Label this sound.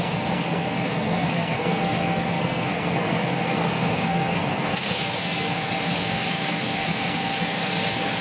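spray gun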